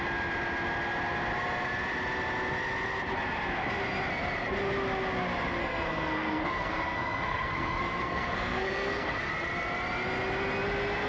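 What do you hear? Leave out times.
Porsche GT3 Cup race car's flat-six engine at racing speed, heard from inside the stripped-out cabin over road and wind noise.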